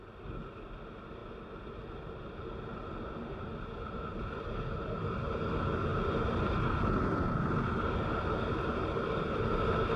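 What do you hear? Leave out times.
Vehicle driving on a rain-wet road: a steady drone of engine and tyre noise with a few held tones, growing steadily louder.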